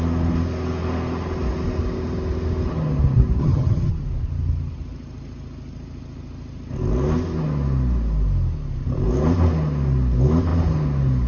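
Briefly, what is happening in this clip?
Audi A3 2.0 TDI four-cylinder turbodiesel, heard at the tailpipe, being revved repeatedly while the car stands still. Its pitch climbs and falls back with each rev.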